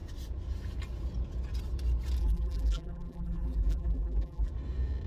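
Low, steady rumble of a car heard from inside its cabin, likely the engine idling, with a few faint rustles and clicks over it.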